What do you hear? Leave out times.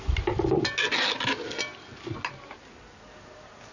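Metal serving spoon scraping and clinking against a metal cooking pot as stew is spooned out, in two bursts.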